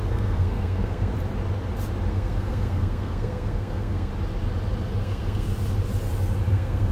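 Steady low rumble of a car driving slowly, heard from inside the cabin: engine and road noise with no distinct events.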